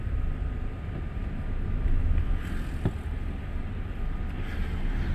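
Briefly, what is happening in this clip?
Steady low rumble of a car on the move, engine and tyre noise heard from inside the cabin.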